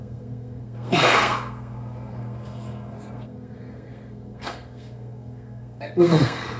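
A man's heavy, forceful breaths of effort during sit-ups: two loud gasping exhalations about five seconds apart, over a steady low hum.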